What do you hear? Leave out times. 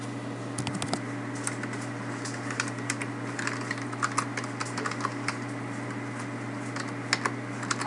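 Typing on a computer keyboard: irregular key clicks in short bursts with pauses, over a steady low hum.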